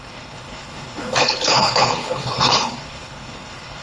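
A few light clicks and taps of wooden pencils knocking together as they are picked up and handled, bunched between about one and three seconds in; quiet otherwise.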